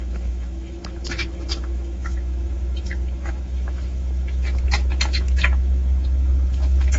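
Newborn puppies suckling at their mother: faint, irregular wet clicks and smacks over a steady low hum.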